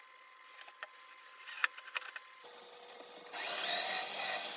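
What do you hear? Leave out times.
Ryobi cordless drill run in short bursts to pre-drill pilot holes with a self-centering Vix bit and drive screws, fixing a drawer-slide track inside a plywood carcass.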